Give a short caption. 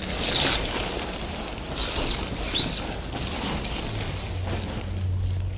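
Nylon tent fabric rustling and swishing as the tent body is handled and pulled into place around its roof poles.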